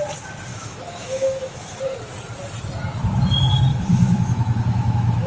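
A bird gives a quick run of high chirps near the start. From about three seconds in, a low, fast-pulsing hum with a steady tone above it grows louder.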